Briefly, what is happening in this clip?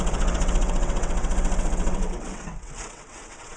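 Sewing machine stitching the burrito-roll seam of a parafoil kite: a fast, steady rattle of needle strokes over the motor's hum.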